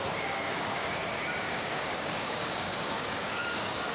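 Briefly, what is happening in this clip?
Steady rushing-water din of an indoor water park hall, with faint distant voices mixed in.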